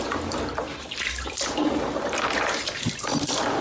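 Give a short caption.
Hands sloshing through a basin of water and açaí juice, rubbing the berries to loosen the pulp from the seeds, with irregular splashes and drips.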